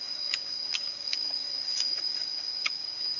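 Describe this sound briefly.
A steady, high-pitched insect drone that holds one pitch without a break, with many sharp mouth clicks and smacks of someone chewing grilled beef ribs.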